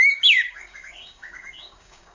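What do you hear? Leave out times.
Female oriental magpie-robin calling.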